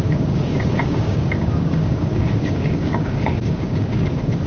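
Light clicking and ticking as small metal parts and sensor wiring are handled on the web guide's steel base plate, a few ticks a second, over a steady low hum.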